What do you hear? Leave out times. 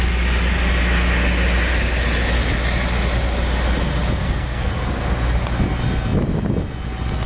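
Steady low wind rumble on the microphone of a moving bicycle.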